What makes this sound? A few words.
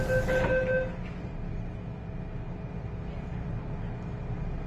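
train doors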